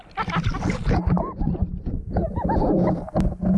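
Lake water splashing and bubbling right against a waterproof action camera at the surface, a dense run of quick bubbly chirps and crackles, the sound turning muffled as the camera dips under.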